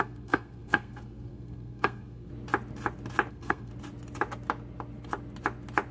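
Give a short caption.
Chef's knife slicing garlic cloves and shallots on a plastic cutting board: quick runs of sharp taps as the blade strikes the board, with short pauses between runs.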